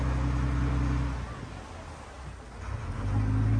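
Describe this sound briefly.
Passenger ferry's engine running steadily under way, a low drone heard on deck.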